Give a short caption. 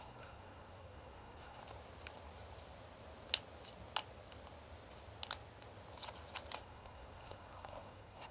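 Origami paper being folded and creased by hand: scattered soft crackles and sharp little clicks of stiff paper, irregular, with a few louder snaps here and there.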